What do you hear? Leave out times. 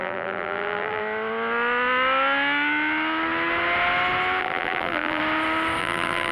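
Motorcycle engine accelerating hard at high speed.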